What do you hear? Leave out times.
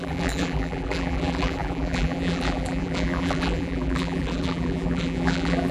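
An old machine tool runs while cutting grooves into a steel tractor rear axle half shaft, making a steady, rapid, rhythmic clatter.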